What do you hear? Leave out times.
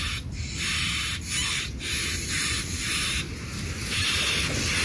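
Ashy prinia nestlings begging.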